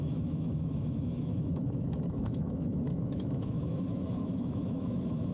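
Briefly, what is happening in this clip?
Steady wind rush on the microphone and tyre noise from a road bike riding along a street.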